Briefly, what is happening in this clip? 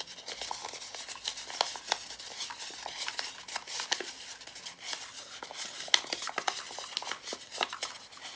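A paper pleated into a zigzag ring crackling and rustling as hands squeeze and sharpen its creases, fold after fold, making many small irregular crackles.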